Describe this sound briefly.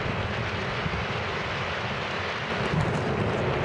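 Grucci aerial fireworks shells bursting in rapid succession: a dense barrage whose booms run together into a continuous rumble, with sharp reports throughout.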